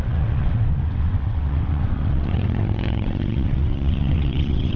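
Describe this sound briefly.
Steady low rumbling wind noise on the microphone.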